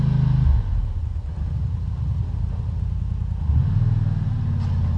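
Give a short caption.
ATV engine running as the quad pushes snow with a front plow blade, its pitch rising and dropping several times as it drives back and forth.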